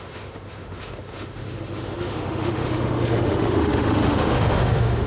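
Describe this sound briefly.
A motor vehicle passing by.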